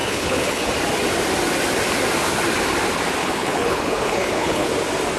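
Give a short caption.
Steady hiss of an MRT station concourse.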